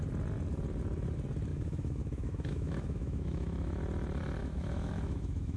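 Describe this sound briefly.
Dirt bike engine revving in repeated bursts, the pitch climbing and falling again and again over a steady low rumble, as the bike fights its way up a steep grassy slope.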